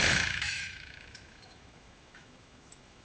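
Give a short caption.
Gunshots: two shots, a pause, a few more.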